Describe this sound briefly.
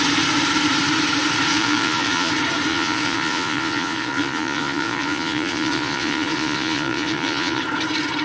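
Boiling water poured in a steady stream from a stainless kettle into a crock pot, splashing over a rack of copper plates onto caustic soda in the bottom to make a caustic steam bath.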